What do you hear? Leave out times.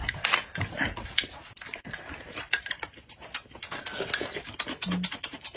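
Close-miked eating and drinking sounds: sips, slurps and chewing, with a metal spoon clicking against a glass bowl.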